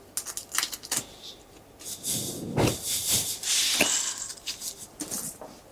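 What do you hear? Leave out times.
Raw turkey being jointed by hand: a knife working through the skin and the wing joint.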